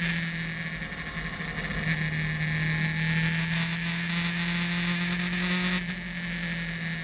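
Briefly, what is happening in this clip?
Motorcycle engine running at steady cruising revs while riding.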